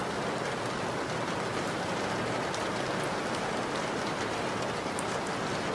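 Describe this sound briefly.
Steady rain falling: an even, continuous hiss with scattered faint drop ticks.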